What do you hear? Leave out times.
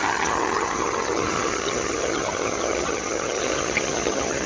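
A faint, steady chorus of summer insects.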